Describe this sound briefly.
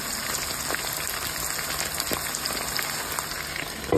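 Cubed hamburger patties and eggs frying in a pan: a steady sizzle with small crackles.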